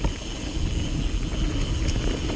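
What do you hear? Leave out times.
Trek Fuel EX full-suspension mountain bike riding fast down dirt singletrack, heard from a camera on the bike or rider. Wind rumbles on the microphone and the tyres rumble over dirt and roots, with the bike rattling and knocking over bumps.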